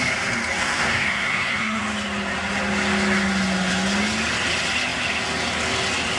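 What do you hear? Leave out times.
Nissan Skyline R31 doing a burnout: the engine is held high, its note rising and dipping repeatedly, over the continuous screech of spinning rear tyres.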